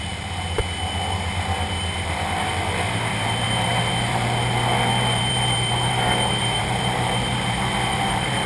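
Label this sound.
aircraft engine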